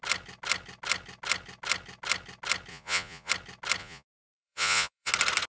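Typewriter keys striking one at a time, about two and a half clacks a second, then after a brief pause a quicker run of keystrokes near the end.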